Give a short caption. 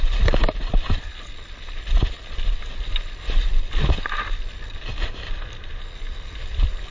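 A mountain bike rolling fast down a dirt singletrack: a constant low rumble of wind on the camera microphone and tyre noise.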